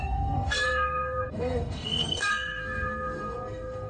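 Temple bell struck three times, near the start, under a second later and again about two seconds in. Each strike rings on with a long, slowly fading tone.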